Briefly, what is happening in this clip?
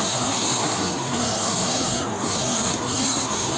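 Steady background noise with a constant high-pitched hiss running through it, with no distinct events.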